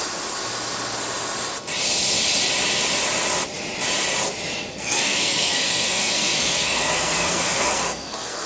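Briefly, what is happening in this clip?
GSI Creos PS.770 dual-action gravity-feed airbrush spraying paint.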